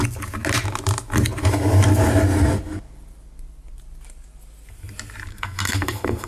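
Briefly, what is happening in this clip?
Plastic LEGO bricks and parts being handled and pressed together on a tabletop.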